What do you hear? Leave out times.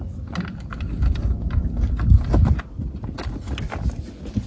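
Hands working the plastic steering column shroud halves of a Jeep Cherokee XJ back into place, with scattered light clicks and knocks of plastic under a low, uneven rumble of handling.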